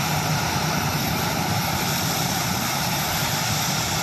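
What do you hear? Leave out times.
Philippine Airlines Airbus A320's jet engines running steadily at low power as the airliner taxis slowly: an even rumble with a steady high whine over it.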